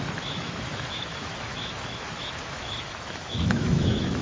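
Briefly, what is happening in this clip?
Thunderstorm.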